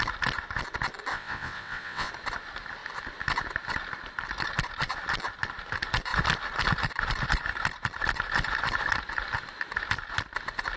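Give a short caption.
Skis scraping and hissing over hard-packed groomed snow during a downhill run, with a constant clatter of small knocks and low rumbling gusts of wind on the microphone. The level rises and falls in waves.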